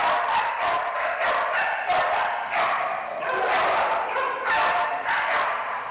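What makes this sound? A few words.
dog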